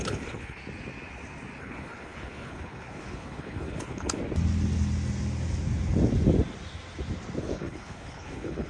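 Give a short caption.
Wind buffeting the microphone, with road traffic passing on the bridge.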